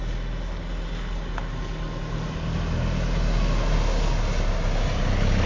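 Cars driving through shallow water from a burst water main, their tyres hissing and throwing up spray over the engine hum. The sound swells about three and a half seconds in as a car splashes past and grows louder again near the end as another passes close by.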